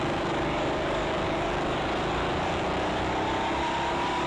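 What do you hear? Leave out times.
Go-kart engine running loud right at the microphone.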